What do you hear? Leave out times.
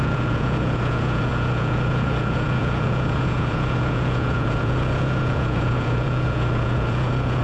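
Four-wheeler (ATV) engine running steadily while riding, its pitch holding even throughout with no revving or gear changes.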